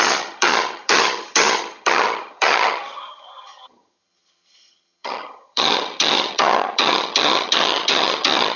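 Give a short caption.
A hammer driving nails into old pine fence boards. A couple of single blows come first.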